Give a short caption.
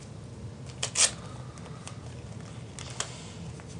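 Christmas wrapping paper being torn off a small present in short, sharp rips.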